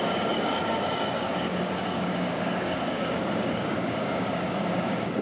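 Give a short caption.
A Class 66 diesel-electric freight locomotive, with its EMD two-stroke V12 engine running, passes close by at speed. The steady rolling rumble of its train of open coal wagons follows.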